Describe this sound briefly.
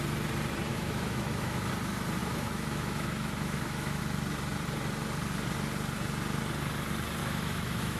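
Engine-driven portable rice thresher running steadily while rice stalks are fed into its drum.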